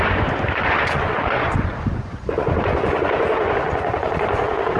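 Automatic gunfire: rapid, dense bursts of shots, then from about halfway a long, even, rapid rattle that carries on to the end.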